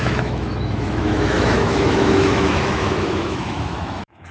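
Road traffic noise from a vehicle passing on the highway, swelling to a peak about two seconds in and fading, then cutting off suddenly near the end.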